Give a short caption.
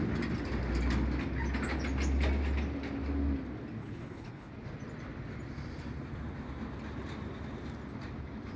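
Heavy vehicle going past.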